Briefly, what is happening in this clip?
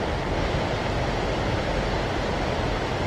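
River rapids: whitewater rushing steadily over rocks.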